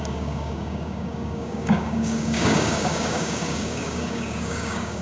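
Diesel engines of a dump truck with its bed raised and a Hyundai hydraulic excavator running steadily. A single metallic clank sounds about two seconds in, and a louder rushing noise follows.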